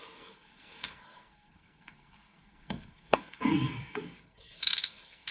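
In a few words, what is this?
ratchet wrench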